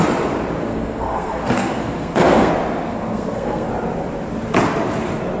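Beach tennis paddles striking the ball in a rally: five sharp smacks a second or two apart, the loudest about two and a half seconds in, each ringing briefly in a large hall.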